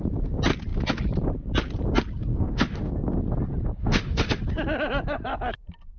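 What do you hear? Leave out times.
Shotguns firing at incoming geese.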